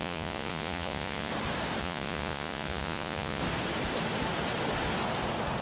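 Steady rushing of a mountain river, an even unbroken roar of running water.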